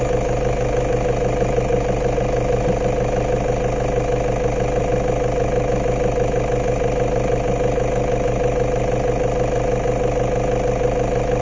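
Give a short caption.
A motor running at a steady, unchanging speed: a constant mechanical hum that holds one pitch throughout.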